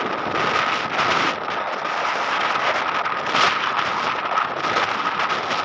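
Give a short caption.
Strong sandstorm wind buffeting the phone's microphone, loud and gusty, with a thin steady high tone underneath.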